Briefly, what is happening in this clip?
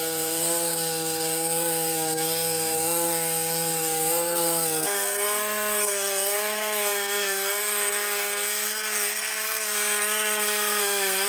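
A rotary tool spinning a disk brush whines steadily as it scrapes old black paint from inside a brass binocular barrel.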